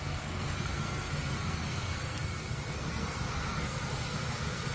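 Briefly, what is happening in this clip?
Pickup truck engine running steadily.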